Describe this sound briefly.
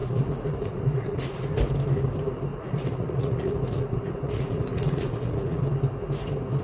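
Broken potato chips sprinkled by hand onto a dish of pasta, making irregular light crackles and rustles as the pieces drop and land. A faint steady hum runs underneath.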